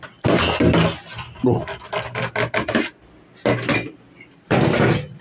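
Plastic washing basins knocking and clattering against a stainless steel sink as they are handled for washing up, in several bursts of quick knocks, the loudest about half a second in.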